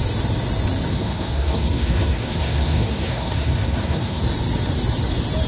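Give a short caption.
Cicada calling: a steady, high-pitched, finely pulsed buzz that goes on without a break.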